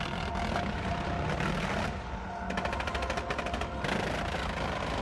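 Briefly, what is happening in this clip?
Fireworks display going off: dense, continuous popping and crackling of bursting shells and mines.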